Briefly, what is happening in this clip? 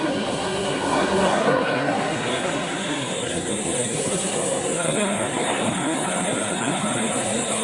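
Ocean surf breaking and washing over a rocky shore: a loud, continuous rush that swells and eases as each wave comes in.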